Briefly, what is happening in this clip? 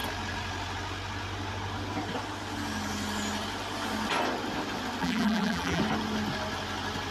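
Diesel engine of a compact crawler excavator running steadily as it digs and loads mud, its note shifting now and then as the arm works.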